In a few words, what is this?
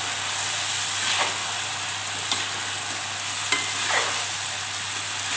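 stirring pan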